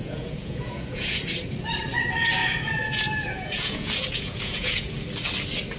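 A rooster crowing once, about one and a half seconds in: one long call that falls slightly at the end, amid a run of short hissy sounds and a steady low rumble.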